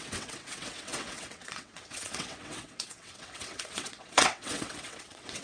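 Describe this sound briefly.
Large plastic popcorn bag crinkling and rustling irregularly as it is pulled and twisted at its closed top to get it open. A few sharper crackles stand out.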